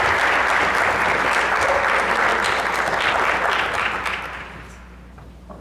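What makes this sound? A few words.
applause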